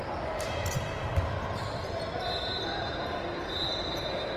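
Basketball bouncing on a hardwood gym floor with a few dull thumps, over a murmur of voices in a large hall. Two high squeaks come in the second half.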